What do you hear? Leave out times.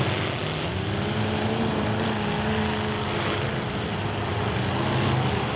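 The engines of several full-size demolition derby cars running and revving at once, their overlapping pitches rising and falling as the drivers accelerate and back up across the arena.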